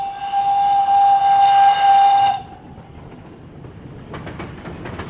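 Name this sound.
train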